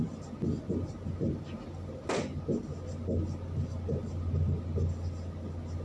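Whiteboard marker writing out an equation in a run of short, faint strokes, with one sharper click about two seconds in. A low steady hum sits underneath.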